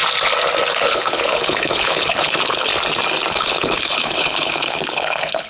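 Water pouring from an electric kettle into a stainless steel pot, a steady splashing stream that stops near the end.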